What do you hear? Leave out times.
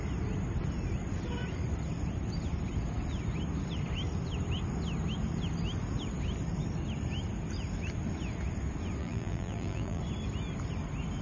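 Outdoor ambience: a steady high-pitched insect drone over a low rumbling background.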